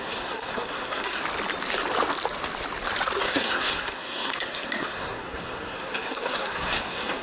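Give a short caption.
Small sea waves washing and lapping against a rocky shore, a steady wash of water, with a few sharp clicks and knocks scattered through it.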